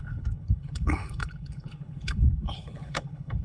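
Irregular small clicks and taps, with a couple of short rustling scrapes, from a freshly caught red snapper being handled and unhooked off a handline in a small boat, over a steady low rumble.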